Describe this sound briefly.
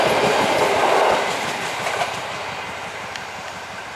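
SM42 diesel locomotive hauling double-deck passenger coaches past: its engine grows louder as it approaches, with a few sharp clicks.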